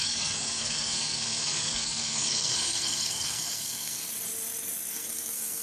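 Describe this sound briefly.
Waterjet cutter slicing through a marble slab: a loud, steady hiss from the high-pressure jet.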